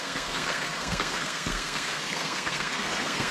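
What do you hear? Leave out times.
Mountain stream rushing steadily over rocks, with a few soft low thumps.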